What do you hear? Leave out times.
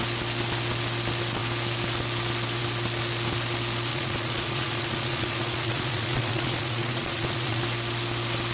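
Tormach PCNC 1100 CNC mill engraving copper: a steady spraying hiss from the coolant nozzle over a steady hum from the machine.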